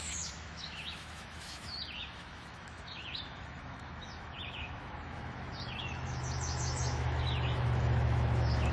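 Small birds chirping, short high calls repeated every half second or so, over a low steady hum that grows louder from about halfway through.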